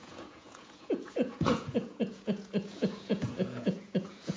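Small puppy making a rapid run of short whimpers, each falling in pitch, about four a second, starting about a second in and stopping shortly before the end.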